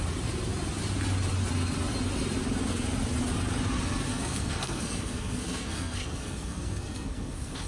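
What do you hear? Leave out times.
Steady low rumble of passing road traffic that swells and fades as vehicles go by. A few sharp knocks cut through it.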